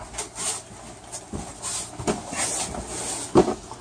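Footsteps on a wooden floor with light rustling, a few soft irregular steps, and one louder bump near the end.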